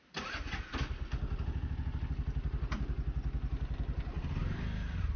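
Auto-rickshaw engine starting about half a second in, then running with a rapid, even chugging beat. A single sharp click sounds a little past the middle.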